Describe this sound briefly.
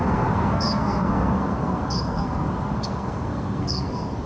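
Outdoor ambience: a vehicle passing.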